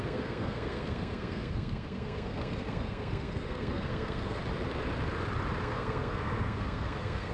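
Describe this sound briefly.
Riding an electric longboard: steady wind noise on the microphone over the continuous rumble of the board rolling on the road.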